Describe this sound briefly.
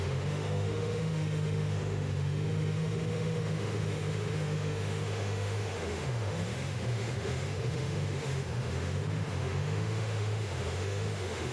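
ATV engines revving hard and changing pitch as the quads churn through deep mud and water, with a steady rush of spray and sloshing mud.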